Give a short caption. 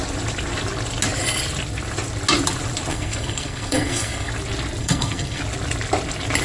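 A metal pot lid clanks as it is lifted off a stainless steel skillet.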